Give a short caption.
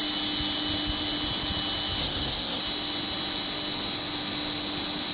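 Makita cordless drill boring a hole through an aluminum catalytic-converter shield plate.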